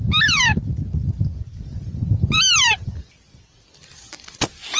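Indian ringneck parakeet giving three short calls about two seconds apart, each sliding down in pitch, the second the loudest. A low rumbling noise runs under the first two calls and stops after the second, and there is a sharp click just before the third.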